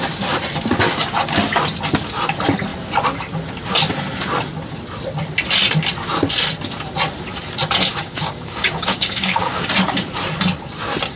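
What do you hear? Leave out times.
Cattle drinking from a plastic bucket: irregular wet slurping and sucking with small knocks against the bucket, over a steady high hiss.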